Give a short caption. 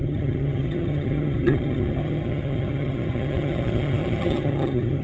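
Dirt late model's V8 race engine idling, heard from inside the car.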